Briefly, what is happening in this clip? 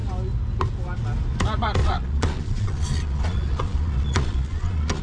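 Meat cleaver chopping cooked meat on a chopping board.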